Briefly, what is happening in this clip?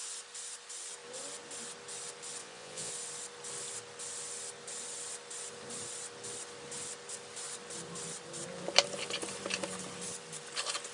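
Gravity-feed airbrush hissing in many short bursts as the trigger is pressed and released, over a steady hum. A few sharp clicks stand out.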